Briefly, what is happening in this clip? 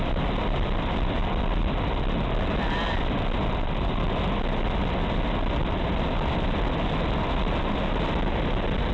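Steady, loud road and wind noise of a car driving at highway speed, heard from inside the car, so loud that the recording is overloaded.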